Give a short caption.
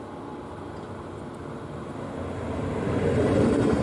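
PKP Intercity ED160 (Stadler FLIRT) electric multiple unit running into the station along the platform.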